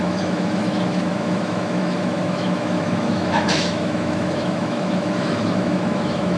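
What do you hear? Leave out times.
Steady low hum, with a few faint short squeaks over it.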